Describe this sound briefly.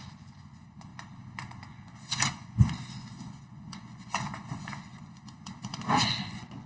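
A few faint clicks and rustles, scattered over quiet room tone.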